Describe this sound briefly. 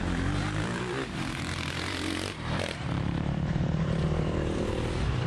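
Motocross bikes' engines revving up and down as they ride the dirt track and its jumps, several engines overlapping with the pitch rising and falling continually.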